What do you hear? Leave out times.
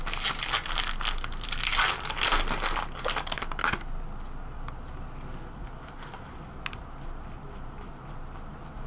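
Foil trading-card pack wrappers being torn open and crinkled, a series of sharp rips and crinkling bursts, along with a cardboard hobby box being handled.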